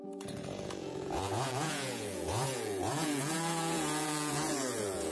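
Two-stroke gasoline chainsaw engine revved in several quick blips, then held at high revs for about a second and a half before dropping back near the end.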